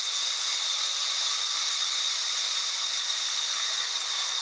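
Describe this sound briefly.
Sawmill band saw running and ripping a slab of red hardwood.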